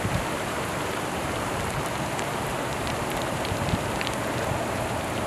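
Steady, even outdoor hiss of background noise, with a few faint ticks scattered through it.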